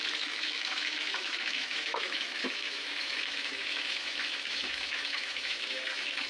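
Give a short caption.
Fish pieces frying in a wok of bubbling oil.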